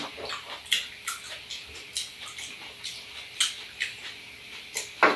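Wet mouth sounds of people eating ripe apricots: a string of short lip smacks, sucking and chewing clicks, with one louder smack near the end.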